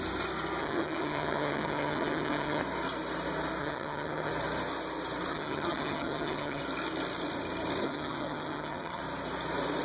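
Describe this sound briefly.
Stump grinder running, its engine under steady load as the cutter wheel chews into the stump and soil, the sound swelling and easing a little as the cutter is swung back and forth.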